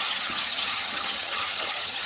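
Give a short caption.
Sliced onions and ginger-garlic paste sizzling in hot oil in a metal kadai, with a steady hiss.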